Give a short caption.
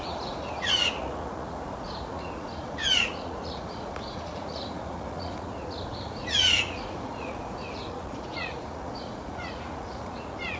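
Blue jay calling: a series of short, harsh, steeply descending notes.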